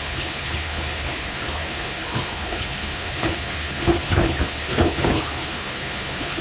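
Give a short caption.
Water spinach greens sizzling in a pan of hot oil with garlic, a steady frying hiss.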